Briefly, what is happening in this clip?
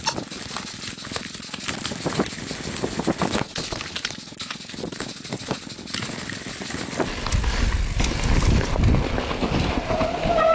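Mountain bike riding down a trail.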